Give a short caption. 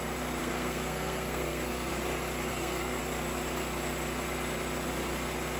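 Kohler gasoline engine of a Woodland Mills HM122 band sawmill starting abruptly and running steadily.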